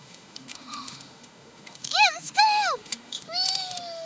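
A child's voice giving two short, high-pitched imitation meows about two seconds in, with a few light clicks of plastic toys being handled. Near the end a long held tone begins and slowly falls in pitch.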